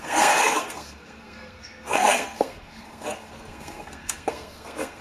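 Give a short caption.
Steel dog bowl in a red base scraping on a concrete floor and knocking as pugs paw at it.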